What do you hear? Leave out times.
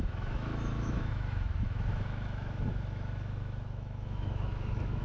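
Motorcycle engine running as it is ridden, its note rising and falling with the throttle.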